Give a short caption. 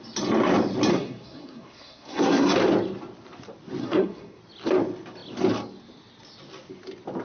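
Steel housing of a Countax powered grass collector being handled and hooked onto a ride-on mower's rear mounting brackets: a string of irregular metal clanks, knocks and scrapes, some ringing briefly.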